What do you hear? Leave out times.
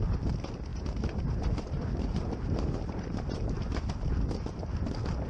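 Horse galloping over grass, heard from the saddle: a continuous run of hoofbeats over a steady low rumble of rushing air on the microphone.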